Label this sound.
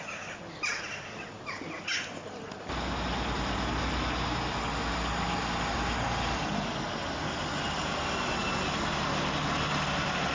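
bus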